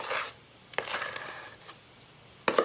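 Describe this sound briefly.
Spatula scraping and knocking the last of a thick chocolate cake batter out of a mixing bowl into a cake tin: a few sharp knocks, with softer scraping between them.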